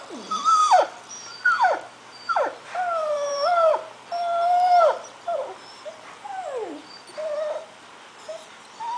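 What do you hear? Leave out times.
Scottish terrier puppy howling and crying: a run of short cries that each slide steeply down in pitch.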